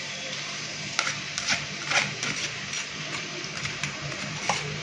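Wooden spoon tapping and scraping chopped onion out of a plastic bowl into an aluminium kadai: a string of light, irregular clicks over a faint steady hiss.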